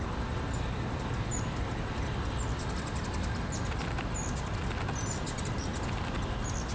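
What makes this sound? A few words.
hummingbird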